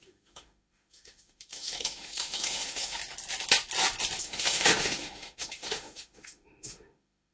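A baseball trading card pack wrapper being torn open and crinkled: a rush of rustling and crackling starts about one and a half seconds in, lasts a few seconds, then dwindles to a few small crackles and stops.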